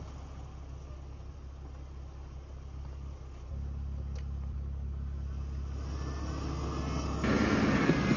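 Jeep Wrangler's engine running at low revs as it crawls over a rock ledge. It is a steady low drone that gets louder about three and a half seconds in, then becomes suddenly louder and closer for the last two seconds.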